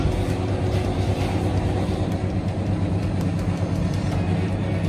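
Steady low mechanical hum, even in pitch and level.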